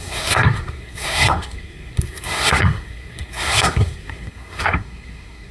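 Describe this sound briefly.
Chef's knife dicing zucchini and slicing chili peppers on a wooden cutting board.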